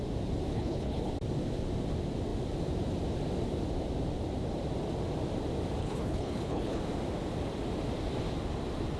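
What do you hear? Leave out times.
Heavy hurricane-driven surf crashing and rushing in a loud, continuous rumble, with wind buffeting the microphone.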